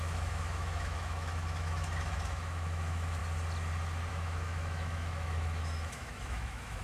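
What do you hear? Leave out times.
Heavy diesel engines of a crawler bulldozer and a dump truck running with a steady deep hum.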